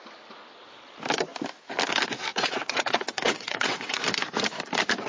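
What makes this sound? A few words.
plastic bag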